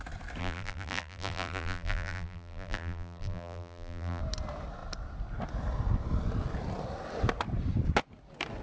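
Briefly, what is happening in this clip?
Skateboard wheels rolling over concrete with a continuous rumble, broken many times by sharp clacks and knocks of boards striking the ground and ledges.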